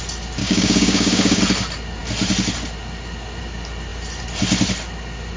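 Juki industrial sewing machine stitching in short bursts: about a second of rapid, even stitching, then two brief bursts, as the fabric is turned around a curve. A steady low hum runs underneath.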